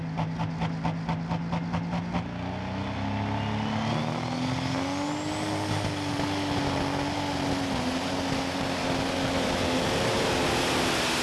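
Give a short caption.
Pro Stock pulling tractor's turbocharged diesel engine running with a rapid, even pulsing lope that rises slowly in pitch.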